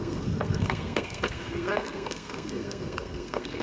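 Footballs being kicked on a grass pitch: several sharp knocks in the first two seconds and two more near the end, with men's voices calling in the background.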